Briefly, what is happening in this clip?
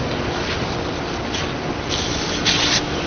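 Wind on the microphone over choppy inlet water washing against the rocks.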